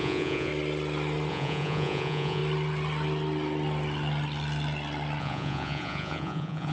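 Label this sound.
tractor engine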